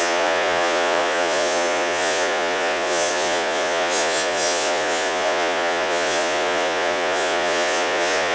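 Steady running noise heard from inside the cab of an EMD MP15DC diesel locomotive on the move: engine and wheels on the rails blending into one even rumble, with brief hissy swells now and then.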